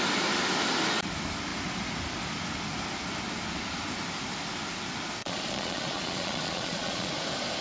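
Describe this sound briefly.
Mountain-stream water rushing over boulders and a small waterfall, a loud steady rush.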